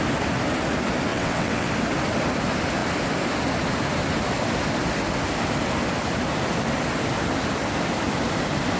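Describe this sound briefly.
Steady rushing of a waterfall, water cascading over rock ledges into pools.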